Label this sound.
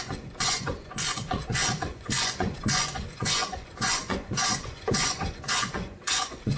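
ratchet wrench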